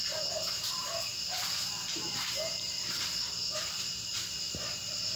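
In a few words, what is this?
cricket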